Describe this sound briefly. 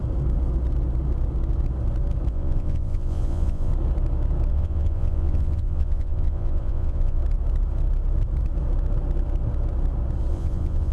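Steady low rumble of a Mercedes-Benz car driving along, engine and tyre noise heard from inside the cabin.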